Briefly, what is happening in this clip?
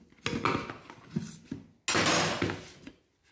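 A metal spoon clattering and scraping against a saucepan as sauce is ladled out.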